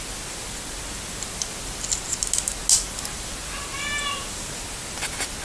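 Small LEGO plastic pieces clicking as they are fitted together, with one sharp snap about two and a half seconds in. About a second later comes a faint, short high-pitched cry that rises and falls.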